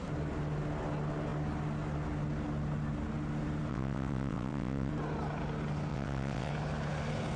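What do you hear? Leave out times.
Helicopter flying low overhead, its rotor and engines giving a steady hum.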